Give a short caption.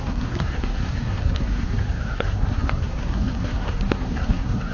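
Emergency vehicle siren wailing.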